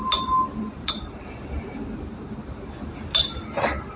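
A paintbrush clinking against the rim of a glass ink jar: three light, ringing clinks, the loudest about three seconds in, then a brief soft scrape.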